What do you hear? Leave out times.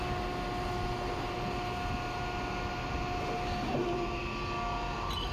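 A motor runs with a steady hum of several held tones, with a few sharp knocks scattered through.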